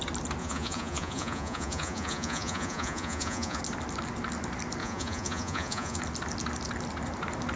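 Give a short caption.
Opossums eating yogurt: a steady run of small wet clicks and smacks as they lap and chew.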